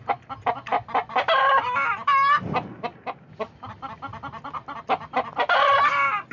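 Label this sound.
chicken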